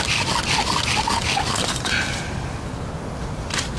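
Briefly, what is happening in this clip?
Bow drill in use for a friction fire.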